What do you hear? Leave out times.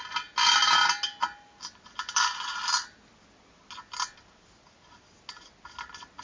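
Small brass screws and nuts being fitted into a polished copper reflector bowl: metal clinking and scraping against the copper.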